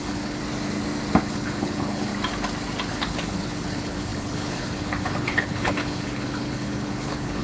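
Kitchen tap water running into a stainless-steel sink while hands are lathered with dish soap and rinsed under the stream, with a steady low hum underneath and a sharp knock about one and a half seconds in.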